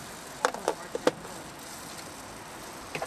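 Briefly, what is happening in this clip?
Sharp clicks and clinks of a metal spoon and utensils being handled at a crepe griddle.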